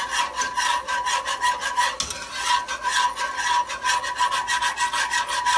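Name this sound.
whisk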